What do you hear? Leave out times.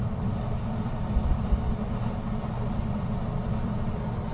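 Marinated LA galbi (flanken-cut beef short ribs) sizzling and bubbling in their soy-based marinade in a frying pan, over a steady low rumble.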